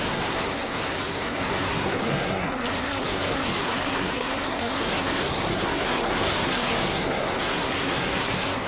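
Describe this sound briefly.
Loud, steady rush of wind over the onboard camera's microphone as a model glider flies, with no engine heard.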